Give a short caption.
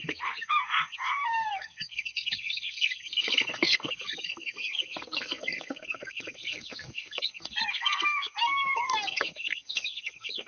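A flock of young chickens peeping and chirping nonstop in high, short calls.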